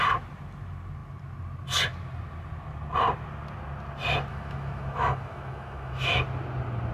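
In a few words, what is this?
breathing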